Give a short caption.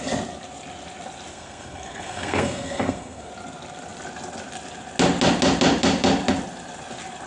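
Spoon and spatula stirring spinach and potatoes in an earthenware matka on a gas flame, scraping and knocking against the clay pot.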